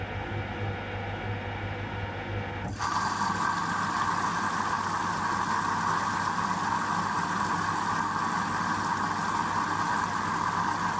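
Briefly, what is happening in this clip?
Hoover WDYN 11746 PG8 washer-dryer during its first rinse: the drum turns with a steady motor hum.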